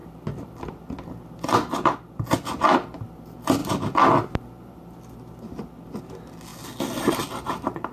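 Kitchen knife slicing and dicing onion on a cutting board: several separate crisp cutting strokes with pauses between them, and a sharp tap of the blade about four and a half seconds in.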